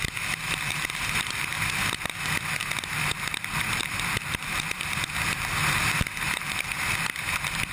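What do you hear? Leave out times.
Kawasaki Ninja sport bike's inline-four engine at a steady cruise in the rain, its low drone mostly buried under constant wind rush and the hiss of tyres on the wet road. Frequent small crackles come from rain and wind striking the camera.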